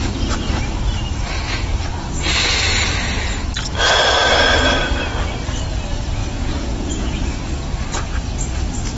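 A person's breathing close to the microphone: a soft breath about two and a half seconds in, then a louder breath about four seconds in, over a steady low rumble.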